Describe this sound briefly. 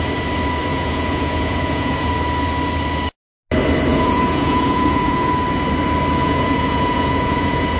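Cabin noise of a military helicopter in flight.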